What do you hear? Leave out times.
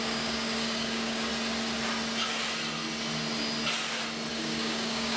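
Steady hiss of escaping steam from standing steam locomotives 3801 and 3526, with a constant low hum underneath.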